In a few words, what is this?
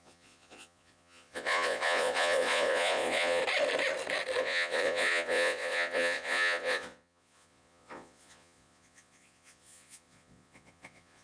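file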